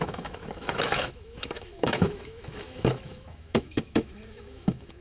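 A series of sharp, irregular knocks and taps, about nine in five seconds, some in quick pairs.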